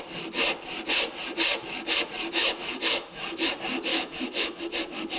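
Cabinet rasp filing the wooden jaw of a cam clamp in repeated strokes, about two a second, paring the shaped profile down smooth.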